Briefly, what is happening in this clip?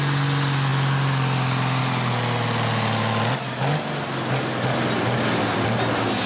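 Modified Ford farm tractor's diesel engine running flat out under full load as it drags a tractor-pulling sled.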